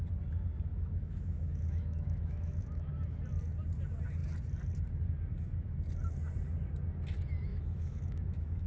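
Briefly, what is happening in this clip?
Twin-engine jet airliner flying in low overhead.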